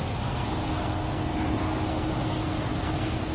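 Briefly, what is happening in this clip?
Kawasaki Vulcan 900 V-twin motorcycle cruising at steady highway speed, its engine drone mixed with loud wind rush on the camera microphone.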